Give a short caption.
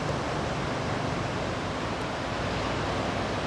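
Steady rushing wind noise outdoors.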